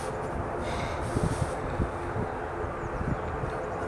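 ATR turboprop's engines and propellers running as the aircraft taxis, a steady noisy hum with a low rumble.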